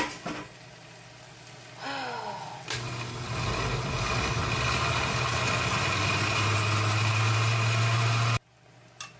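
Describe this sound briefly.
A few knocks.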